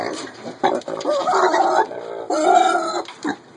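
Baby miniature pigs calling while feeding: two drawn-out squealing calls, the first about one and a half seconds in and the second after a short gap, with short clicks in between.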